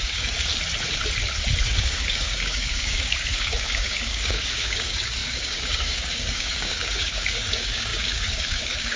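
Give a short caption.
Steady trickle of running water, a soft even hiss with a low rumble underneath.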